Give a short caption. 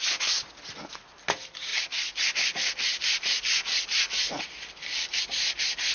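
240-grit sandpaper rubbed by hand over a bare wooden shotgun stock in quick, even back-and-forth strokes, with brief pauses. This is the smoothing of the bare wood before it gets an oil finish.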